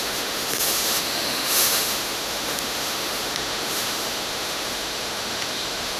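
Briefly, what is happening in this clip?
Dry grass rustling as a puppy moves through it, over a steady hiss, with a few short sharp clicks.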